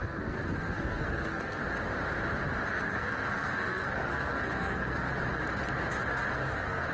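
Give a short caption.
Steady road traffic noise of cars passing on a multi-lane road.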